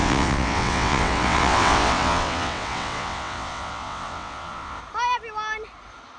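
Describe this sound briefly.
NSW TrainLink XPT passenger train passing through the station at speed.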